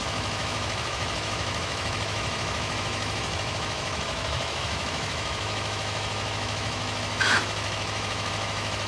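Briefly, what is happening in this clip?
Case 300 diesel tractor engine running steadily as the tractor is driven.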